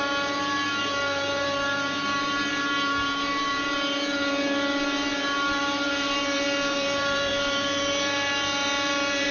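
Computer-controlled (CNC) workshop machine running loudly with a steady, unbroken whine.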